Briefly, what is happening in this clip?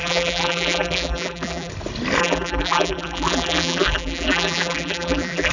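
Water trickling and pouring from a pond outlet into a woven bamboo basket trap, with many small splashes and taps from live fish flipping in the wet basket.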